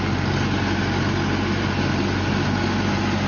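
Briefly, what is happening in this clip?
Swaraj 843 XM tractor's three-cylinder diesel engine running steadily under load, heard from the driver's seat, as the tractor pulls a rotavator through wet mud.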